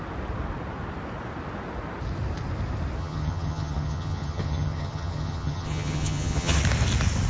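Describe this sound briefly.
Campfire burning in the wind: a steady rushing hiss.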